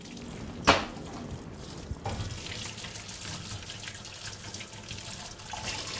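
A sharp clink about half a second in, then a kitchen tap running into a stainless steel sink as a plate is washed by hand under the stream.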